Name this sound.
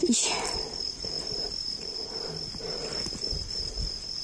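insects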